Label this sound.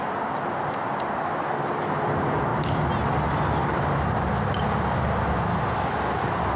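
baseball bat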